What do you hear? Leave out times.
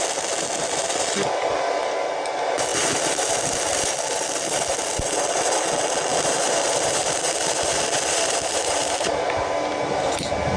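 Stick (arc) welding: the electrode's arc crackles and hisses steadily as steel bushing bosses are welded onto an excavator stick.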